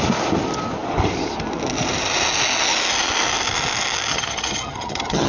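Aerial firework shells bursting overhead: a sharp bang right at the start, another about a second later, and a heavier bang with crackling near the end, with a steady hiss of crackle and echo in between.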